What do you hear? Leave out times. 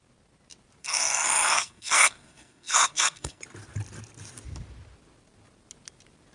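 Aerosol carb cleaner hissing through a red extension straw into a small-engine carburetor's pilot jet in short bursts.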